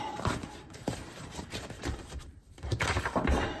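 Paper banknotes and a clear plastic binder pocket rustling and crinkling as cash is handled and tucked in, with a few light knocks on the table; a second burst of paper rustling about three seconds in as a sheet is picked up.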